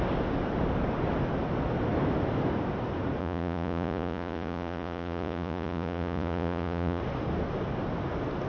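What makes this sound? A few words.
lava fountain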